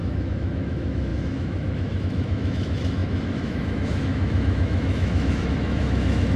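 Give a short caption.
Union Pacific freight train's lead diesel locomotives approaching and passing close by, their engine rumble growing steadily louder.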